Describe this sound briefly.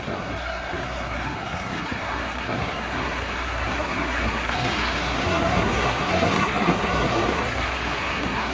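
Case diesel tractor engine running steadily while its front-end loader raises a snowmobile, with a thin steady whine over the engine.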